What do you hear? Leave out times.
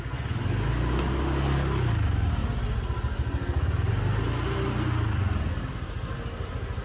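Small motorbike engine running and revving up and down in long swells as it rides along, with a light noise of air and road over it.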